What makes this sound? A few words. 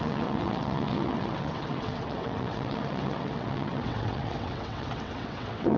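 thunderstorm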